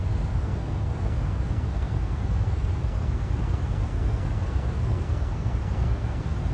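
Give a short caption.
Steady rush of wind on the microphone over the low rumble of a ferry underway, with the churn of its wake; no change or distinct event throughout.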